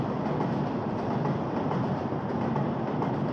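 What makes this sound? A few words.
train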